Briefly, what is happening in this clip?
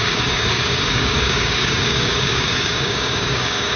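Numatic Henry Wet & Dry (HWD370) vacuum cleaner's 1060 W motor switched on, running steadily while its nozzle sucks up water draining from a washing machine's pump-filter spout.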